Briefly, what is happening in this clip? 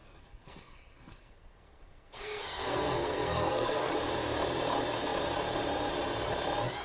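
A few faint bird chirps.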